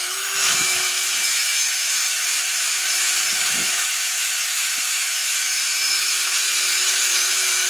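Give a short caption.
Cordless DeWalt drill spinning a wire brush against the rusty steel of a steering knuckle, scrubbing off rust and scale: a steady motor whine under gritty scraping.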